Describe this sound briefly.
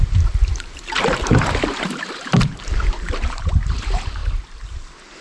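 Canoe paddling: paddle strokes dipping and splashing in the river water, with gusty wind rumbling on the microphone.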